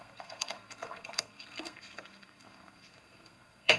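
Thick hot salep poured from a metal pot into a mug: a faint patter of small ticks and drips, then a sharp metallic clank of the pot near the end.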